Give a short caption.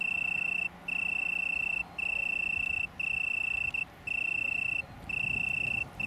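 Male Italian tree cricket (Oecanthus pellucens) singing.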